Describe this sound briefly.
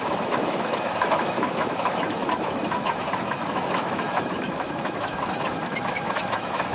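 Caterpillar D6M LGP crawler dozer working: its diesel engine running with the steel tracks clanking and rattling.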